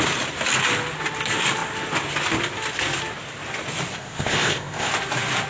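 Large banana leaves rustling and crackling as they are handled and pushed into a pen, a run of papery swishes and crunches.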